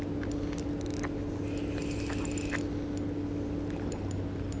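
Spinning reel's drag giving line in short clicks and a brief ringing run as a hooked mullet pulls against the rod, over a steady low hum.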